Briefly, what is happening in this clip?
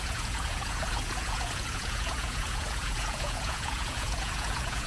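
Fountain water splashing steadily and evenly: a low dome-shaped jet falling back onto the grate of its basin.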